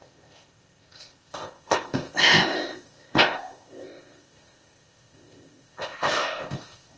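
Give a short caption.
Irregular clicks, knocks and short rustles from a mountain bike and its rider balancing in place on a carpeted floor, with a few longer hissing sounds in between.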